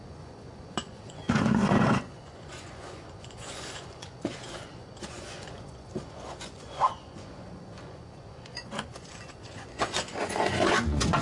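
Heat-treated rock and sand being scraped and shifted in a metal turkey roaster pan: a loud scrape about one and a half seconds in, then scattered clinks and knocks, with several in quick succession near the end.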